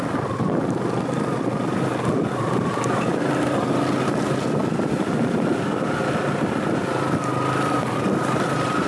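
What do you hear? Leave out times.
A vehicle engine running steadily while on the move, with wind buffeting the microphone and a faint wavering whine above the rumble.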